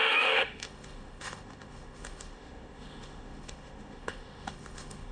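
A battery-powered celebration horn sounding and cutting off suddenly about half a second in; the owner says its battery needs replacing. Then faint clicks and rustles of a trading card being handled in its plastic sleeve.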